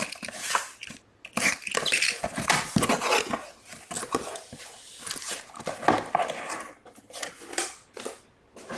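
A cardboard shipping case being handled and opened by hand: cardboard scraping and rustling with many sharp knocks, as the boxes inside are taken out and stacked.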